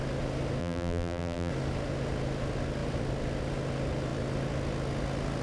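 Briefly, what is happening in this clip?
2009 Harley-Davidson Cross Bones' air-cooled Twin Cam 96 V-twin running steadily at cruising speed, heard over the rush of wind and road noise.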